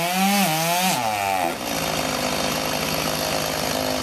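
Chainsaw cutting through an oak trunk, its engine note wavering under load. About a second and a half in the revs drop and the saw settles into a steady idle, with the bar pinched in the cut.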